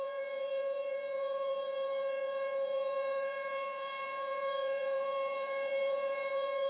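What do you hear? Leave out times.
American Signal T-128 outdoor warning siren sounding a steady, unwavering tone during a tornado siren test.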